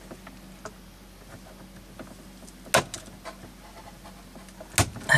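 Cutters snipping inside an electrical panel: two sharp snaps about two seconds apart, with faint handling ticks between and a short rustle of wires near the end.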